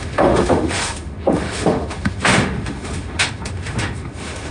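Metal tool chest being handled and lifted: several sharp knocks and scrapes, the loudest about half a second in and again about two and a half seconds in.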